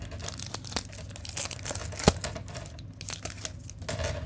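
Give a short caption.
Foil trading-card packs and their cardboard blaster box being handled.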